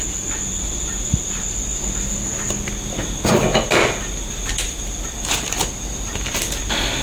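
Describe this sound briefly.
Scattered light clicks and taps of a small metal tool against a watch case as it is handled on a work mat.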